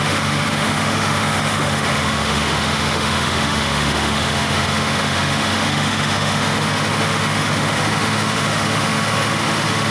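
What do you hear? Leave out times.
Sonalika 50 RX tractor diesel engine working under load, towing another tractor by a chain.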